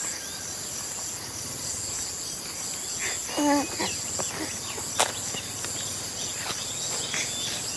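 Steady high-pitched insect chorus, with a short pitched call about three and a half seconds in and a few faint clicks.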